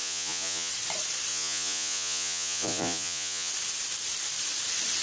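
Chopped cluster beans sizzling steadily in hot oil in a metal kadai as they are tipped in with the sautéed onions, with a short knock of the spatula about two and a half seconds in.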